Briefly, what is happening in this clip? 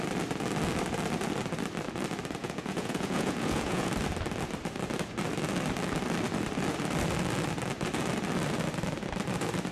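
Daytime aerial fireworks barrage: rapid, overlapping bangs of shells bursting overhead, running together into a continuous crackling din.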